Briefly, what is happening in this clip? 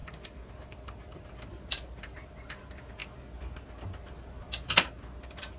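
Sharp plastic clicks and taps from a disassembled air conditioner remote control's plastic case and circuit board being handled, scattered irregularly.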